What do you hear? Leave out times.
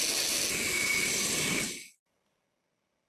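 Rusty metal rod spun in a drill chuck against a sanding sponge.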